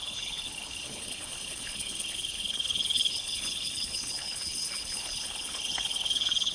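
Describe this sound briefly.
Night insects chirping.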